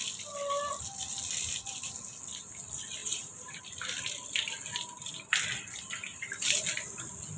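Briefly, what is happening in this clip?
Water from a garden hose splashing over a monkey being bathed and onto wet concrete, a continuous hissing splash that surges louder now and then as the stream and the hand move over the fur.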